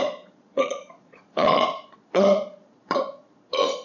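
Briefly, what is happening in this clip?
A man belching after drinking carbonated drinks and beer, one burp after another.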